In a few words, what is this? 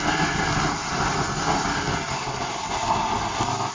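vehicle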